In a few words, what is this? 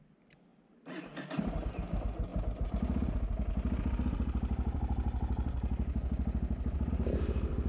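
motorcycle engine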